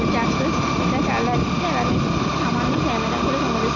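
A motor scooter running along the road, heard from the pillion seat, with a dense steady rush of road and wind noise.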